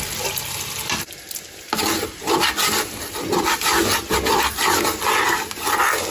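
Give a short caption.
A plastic spoon stirring thick chickpea stew in a steel cooking pot.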